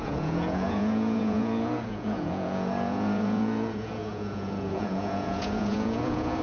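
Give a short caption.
Historic Ford rally car's engine heard from inside the cabin, pulling hard at high revs.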